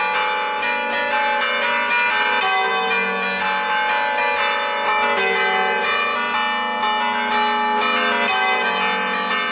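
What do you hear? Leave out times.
Church bells in a tower played by hand from a baton keyboard: a fast, dense peal of many overlapping notes.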